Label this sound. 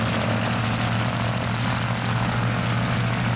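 aircraft engine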